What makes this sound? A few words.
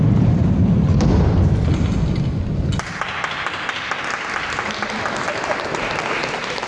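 applause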